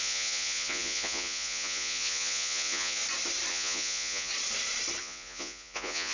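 Wet ground tomato masala sizzling loudly as it hits hot oil and fried onions in a pressure cooker, with a long metal slotted spoon stirring and scraping against the pot. The sizzle dies down about five seconds in as the masala settles.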